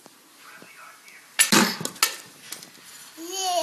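A toddler's plastic toy bat hitting a ball off a batting tee: one loud smack about one and a half seconds in, then a lighter knock. Near the end comes a short babbling vocalization from the toddler.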